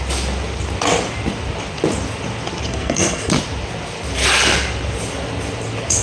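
Handling noise from a smartphone held in the hands: a few short knocks and a brief rustle about four and a half seconds in, over a low steady hum.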